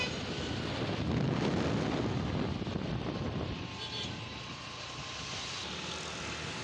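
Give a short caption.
Highway traffic and road noise heard from a moving vehicle.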